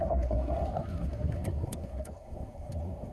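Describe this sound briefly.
Water lapping and sloshing against a small boat.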